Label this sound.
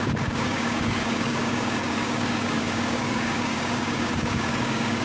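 hum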